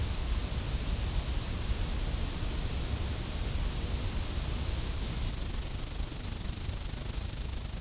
Lithuania, country, grasshoppers
in the wild